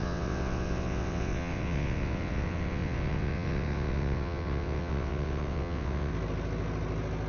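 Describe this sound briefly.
Mahindra Yuvo 585 DI tractor's diesel engine working steadily under load as it drives an 8 ft rotavator set to full depth, with the rotavator churning soil.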